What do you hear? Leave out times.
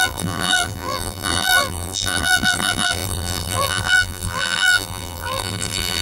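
A flock of geese honking, many short honks in quick clusters.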